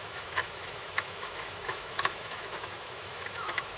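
A cat's claws scratching on a weathered wooden rail as it sharpens them: a few separate short, sharp scrapes over a faint steady hiss.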